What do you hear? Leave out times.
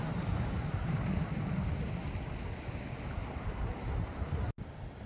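Sea waves on the shore with wind buffeting the microphone in gusts.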